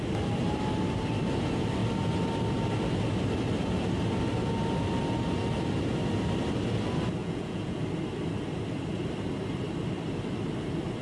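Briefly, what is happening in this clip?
Steady in-flight jet aircraft noise, a dense rush of engine and airstream, stepping up or down in level at a few cuts.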